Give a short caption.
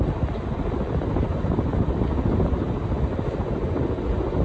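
Casablanca Spirit of Saturn ceiling fan running with four blades.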